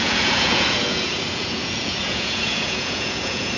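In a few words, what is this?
diesel locomotive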